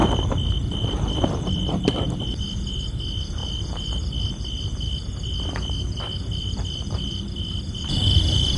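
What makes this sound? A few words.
insects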